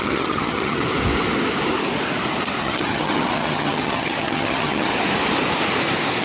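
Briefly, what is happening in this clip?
Muddy stream in flash flood after heavy rain, rushing steadily and growing gradually louder, with a few brief sharp clicks.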